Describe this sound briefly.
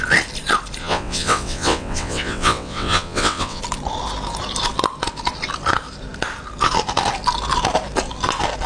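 Close-up crunching and chewing of shaved ice: many small, irregular crunches in quick succession.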